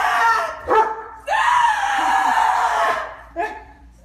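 Small dog barking: a sharp bark about a second in, then one long high-pitched cry lasting over a second, and a short yelp near the end.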